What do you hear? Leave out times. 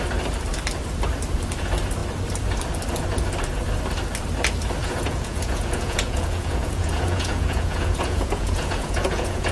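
Steady low background rumble with scattered faint clicks and ticks, a room or street ambience.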